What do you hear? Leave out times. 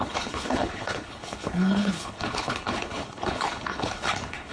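Cardboard doors of an advent calendar being pried open and a small cardboard box worked out of its compartment, giving an irregular run of crinkling, scraping clicks.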